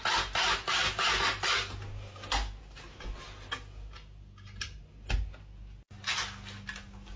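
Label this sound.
wood scraping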